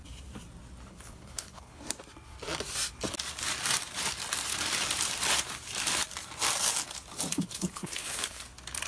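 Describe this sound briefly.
Plastic packaging crinkling and rustling as hands handle pouches and fold a poly mailer, in uneven bursts with occasional sharp taps and clicks.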